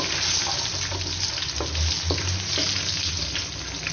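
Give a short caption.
Mixed seeds, curry leaves and chilies sizzling steadily in hot oil, the tempering for sambar.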